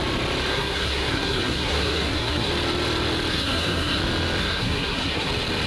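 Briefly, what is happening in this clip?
Honda Super Cub C50's small four-stroke single-cylinder engine running steadily as the bike cruises, with wind rumble on the microphone.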